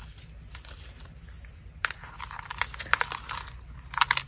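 Paper stickers and die-cut cut-outs rustling and crinkling as hands rummage through them in a plastic tub, in short irregular bursts that get busier about two seconds in.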